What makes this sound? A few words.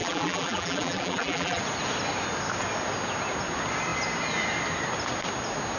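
outdoor ambience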